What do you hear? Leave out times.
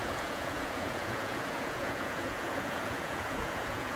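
Small rocky creek running and splashing over little cascades, a steady rushing water sound.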